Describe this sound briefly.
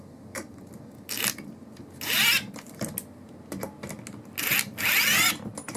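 Ingersoll Rand W5152 20V brushless compact impact wrench hammering on bolts.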